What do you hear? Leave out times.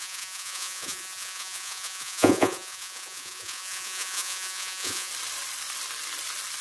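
Shredded boiled chicken, onion and red bell pepper sizzling in a frying pan with a steady hiss while being stirred with a silicone spatula. A few short knocks against the pan.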